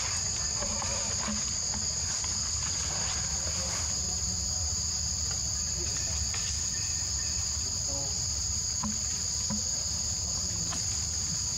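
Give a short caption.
Steady, high-pitched drone of insects, two continuous tones, under a low background rumble, with a few faint clicks and taps scattered through.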